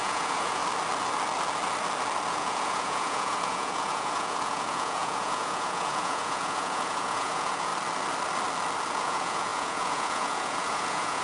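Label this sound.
gas torch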